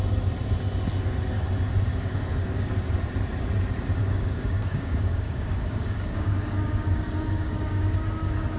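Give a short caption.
John Deere 9500 combine's diesel engine running as the machine drives along, heard from inside the cab.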